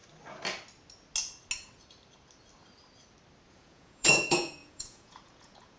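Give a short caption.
A ceramic mug and crockery knocking and clinking on a hard surface, with several separate sharp hits.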